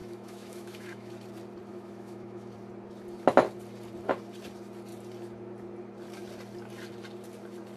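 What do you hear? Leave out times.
Gloved hands rubbing an oily spice marinade into a whole raw chicken in a foil-lined pan: soft squishing and crinkling of foil.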